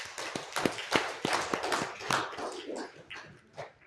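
Congregation applauding: a dense patter of hand claps that thins out and stops just before the end.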